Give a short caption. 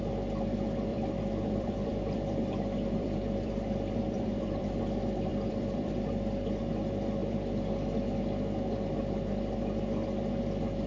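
Aquarium pump and filter running: a steady trickle of water over a constant motor hum.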